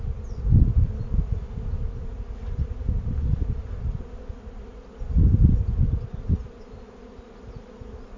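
A honeybee colony hums steadily around an open hive. Low rumbling bumps come about a second in and again around five and a half seconds, and they are the loudest part.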